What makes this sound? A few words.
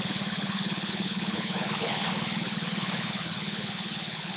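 engine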